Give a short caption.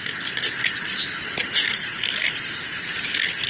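Night insects trilling steadily, with scattered sharp clicks and rustles as nylon fishing line is handled and unwound from a plastic hand spool.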